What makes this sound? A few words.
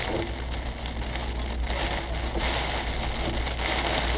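rain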